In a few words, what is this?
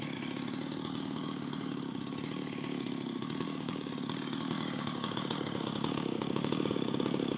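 chainsaw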